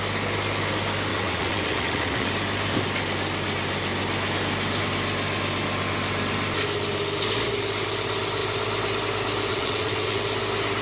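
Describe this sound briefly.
Truck engine of a truck-mounted hydraulic knuckle-boom crane running steadily while the crane lifts a steel lattice pole.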